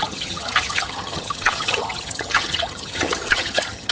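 Pond water splashing and dripping as a hand flings and scoops it at the shallow edge: a string of irregular small splashes, the loudest about one and a half seconds in and again near the end.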